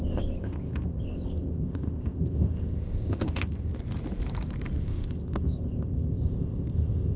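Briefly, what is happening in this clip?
Steady low wind rumble on the microphone, with faint bird calls now and then and a few sharp clicks from handling a baitcasting reel.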